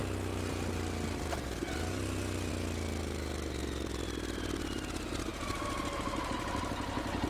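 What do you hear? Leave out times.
Honda NC700S parallel-twin engine breathing through a Hurric RAC 1 aftermarket exhaust with its dB-eater baffle fitted, heard from the pillion while riding. The engine note climbs in pitch through several pulls up the gears and drops away between them as the throttle is closed.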